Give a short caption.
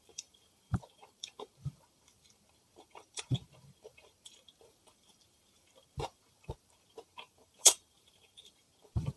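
A person chewing fried chicken: many short, irregular wet mouth clicks, with a few sharper crunches as meat is bitten from the drumstick.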